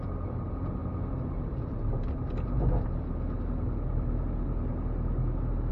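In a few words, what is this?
truck engine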